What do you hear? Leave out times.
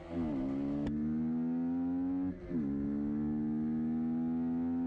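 Yamaha MT15's 155cc single-cylinder engine at full throttle, its pitch climbing steadily through the gears.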